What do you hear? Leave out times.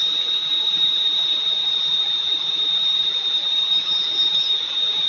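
Steady high-pitched trill of crickets, one unbroken tone with a faint hiss behind it.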